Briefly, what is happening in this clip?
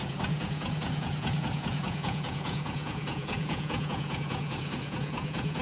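A fishing boat's engine running steadily, with a fast, even chugging.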